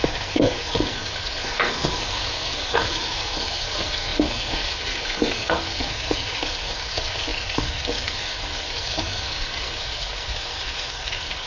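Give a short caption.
Sliced onions frying in olive oil in a stainless steel pot, a steady sizzle with scattered clicks and scrapes of a wooden spoon stirring them against the metal.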